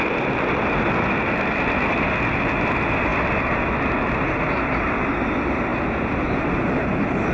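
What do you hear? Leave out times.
Jet noise from the Blue Angels' six-ship formation of F/A-18 Hornets passing overhead: a loud, steady rush.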